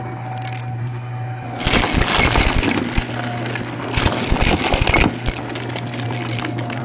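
Shark Navigator upright vacuum running with a steady low hum, twice loudly crunching and rattling as it sucks up dry debris, about one and a half seconds in and again about four seconds in.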